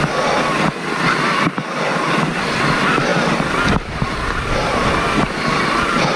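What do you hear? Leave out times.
Mountain bike riding over a rough dirt trail, heard through a helmet-mounted action camera: steady wind rumble on the microphone with a constant stream of crackling knocks and rattles from the bike and the camera mount jolting over the ground.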